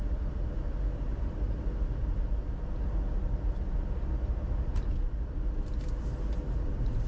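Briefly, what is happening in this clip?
Car driving along: a steady low rumble of road and engine noise.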